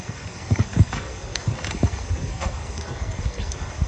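Hoofbeats of a cantering horse on a soft arena surface: a run of dull, low thuds, the loudest pair about a second in.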